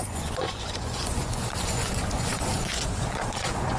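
Scattered light clicks and crackles of a plastic nursery pot being handled and squeezed to free a plant's root ball, with rustling of hands in loose potting soil.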